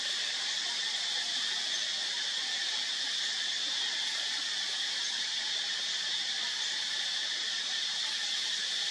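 A steady, high-pitched insect chorus that drones on without a break.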